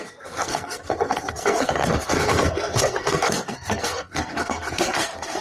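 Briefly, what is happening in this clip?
Cardboard packaging being handled: brown cardboard inserts pulled and folded out of a box, giving irregular rustling and scraping with small clicks throughout.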